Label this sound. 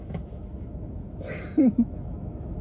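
laughter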